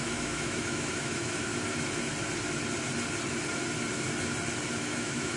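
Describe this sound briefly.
Ground-fog machine and its blower running, a steady mechanical hum with a hiss and a few constant tones, as the fog is pushed out through the duct.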